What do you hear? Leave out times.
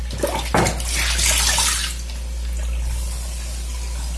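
Tap water running into a kitchen sink as metal pots are rinsed under it, with a few sharp clanks of the pots against the sink.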